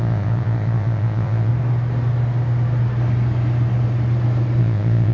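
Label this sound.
casting machine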